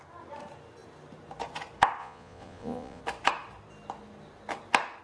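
Kitchen knife slicing through a peeled raw potato onto a wooden cutting board, each cut ending in a sharp tap of the blade on the board. There are about six cuts, some in quick pairs.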